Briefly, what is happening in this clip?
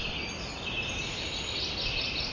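A dense outdoor chorus of many overlapping high-pitched chirps and rapid trills, one caller after another, with no gaps.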